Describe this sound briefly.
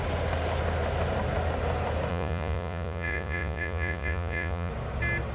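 Heavy diesel earthmoving machinery running steadily.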